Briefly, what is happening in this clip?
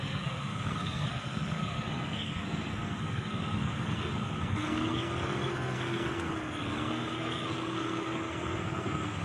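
Busy street traffic: motorbikes and auto-rickshaws running, with vehicle horns honking now and then.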